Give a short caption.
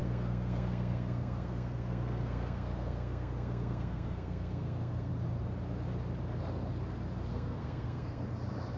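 Motorboat engines running with a steady low drone, mixed with wind buffeting the microphone and the rush of boat wash and waves.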